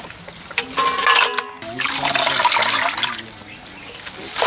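Chopped radish greens being washed by hand in a steel bowl of water: water splashes and streams off lifted handfuls. Two sharp metallic clanks with a short ring, about a second in and near the end, from the steel bowls.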